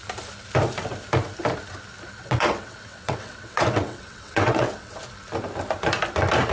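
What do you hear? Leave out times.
Metal spatula scraping and knocking across a metal baking tray, spreading kazandibi milk pudding as it boils and sizzles on the hob.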